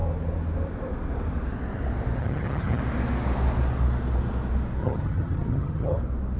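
Road traffic: a vehicle passes close by, swelling to its loudest about two and a half to three and a half seconds in and then fading, over a steady low engine hum.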